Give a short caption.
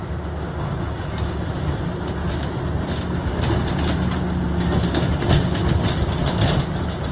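Heavy diesel earthmoving machinery running.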